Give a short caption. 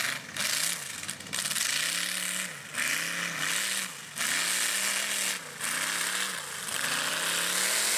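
Lifted off-road mud truck's engine revving hard as it tears across a dirt track.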